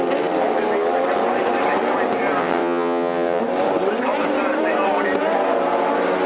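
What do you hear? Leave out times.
1000cc racing sidecar engines revving hard and changing pitch as the outfits race on the sand. Several engines rise and fall over one another throughout.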